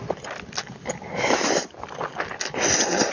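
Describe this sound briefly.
Close-miked eating of instant noodles.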